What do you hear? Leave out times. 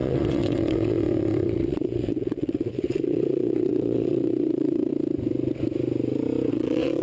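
Sport quad's engine running hard at high revs, its pitch dipping and climbing back a few times as the throttle eases and opens again.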